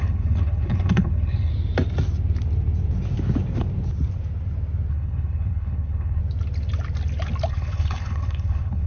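A few sharp clicks and knocks of a dog bowl being handled, then water pouring into it for about two seconds near the end, over a steady low hum.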